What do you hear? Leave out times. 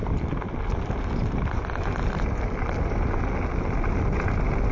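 Wind buffeting the microphone over the steady rumble of a Blokart land yacht rolling across a hard, dry lakebed, with scattered clicks and rattles.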